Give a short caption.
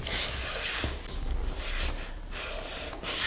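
Glossy pages of a large hardback book being turned and handled, with paper rustling and sliding several times.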